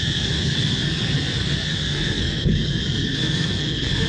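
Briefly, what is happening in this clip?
Steady insect chorus, a constant high-pitched buzz, over a low rumble.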